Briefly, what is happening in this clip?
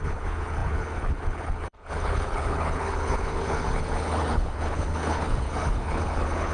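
Fishing boat's engine running steadily under way.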